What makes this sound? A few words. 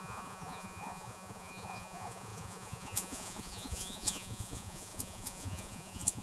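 campfire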